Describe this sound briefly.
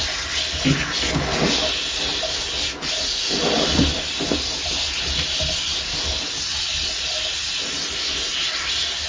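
A steady high hiss, like rubbing or sanding, with a run of brief breaks and faint clicks in the later part.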